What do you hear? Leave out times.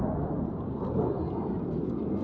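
A CF-18 Hornet fighter's twin General Electric F404 turbofan engines making jet noise during an aerobatic display pass. It is a steady, heavy, low rumble.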